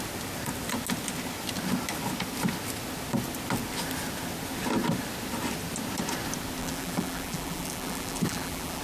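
Irregular small clicks and taps of fingers working a rubber grommet into its hole in a generator's sheet-metal housing, over a faint steady hum.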